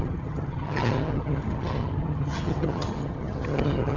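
Wind buffeting a boat-mounted camera microphone, a steady low rumble, with a few brief knocks about one, two and a half, three and nearly four seconds in.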